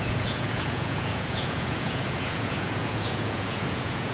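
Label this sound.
outdoor ambience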